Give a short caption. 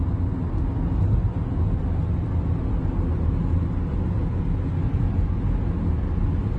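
Steady low rumble of a car driving on a freeway, heard from inside the cabin: tyre and engine noise.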